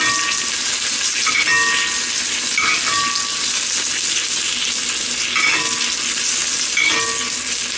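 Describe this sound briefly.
A salmon fillet sizzling steadily in hot oil and butter in a cast-iron skillet.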